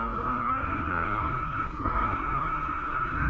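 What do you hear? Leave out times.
Straight-piped Suzuki GSX-R750's inline-four exhaust under hard acceleration.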